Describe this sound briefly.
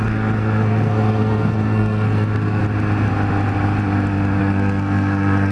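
Kawasaki Z1000 inline-four engine running through a 4-into-1 exhaust while the bike cruises at steady road speed.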